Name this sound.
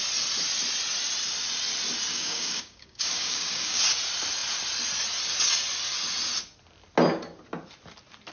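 spray can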